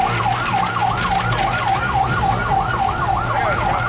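Ambulance siren sounding in a fast yelp, its pitch rising and falling about four times a second, over a steady low hum.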